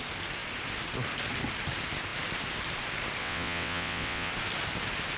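Heavy rain pouring steadily, with a couple of faint knocks about one to one and a half seconds in; the rain cuts off suddenly at the end.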